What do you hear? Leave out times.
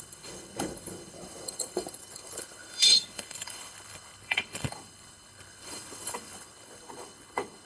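Scattered light metallic clicks and taps from hands fitting a rear drum brake wheel cylinder and starting its mounting nuts behind the steel backing plate.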